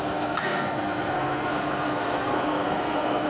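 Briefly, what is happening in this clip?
Two rebuilt Bridgeport variable-speed-head milling machines running together at about 800 rpm with their quills power-feeding down: a steady hum with a constant tone, super smooth, the sign of heads freshly fitted with new spindle bearings.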